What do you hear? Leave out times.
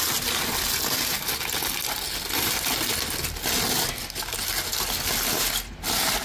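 Aluminium foil and baking paper crinkling and rustling in irregular handfuls as foil-wrapped beef shank parcels are opened up by hand.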